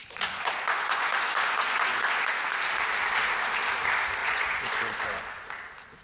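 Audience applauding. It starts about half a second in, with one person's sharp claps close by at about four to five a second standing out for the first two seconds, then settles into an even patter that dies away near the end.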